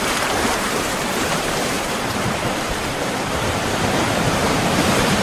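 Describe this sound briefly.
Ocean surf: waves breaking and washing ashore in a continuous rush, swelling and easing a little in loudness.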